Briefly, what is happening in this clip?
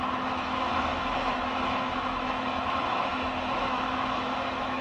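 Diesel engines of railway track maintenance machines running steadily, a constant drone with a steady low hum, swelling a little a couple of times.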